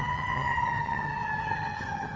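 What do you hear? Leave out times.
Fire truck siren wailing as the apparatus drives away.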